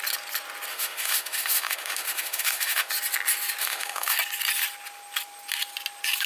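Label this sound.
plastic mould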